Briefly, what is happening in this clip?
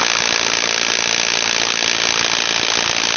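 DeWalt DCF922 cordless impact wrench hammering nonstop in reverse against a nut held at 1500 psi (about 500 N·m) on a hydraulic torque tester, slowly working the load off. A steady high-pitched whine runs through the rattle.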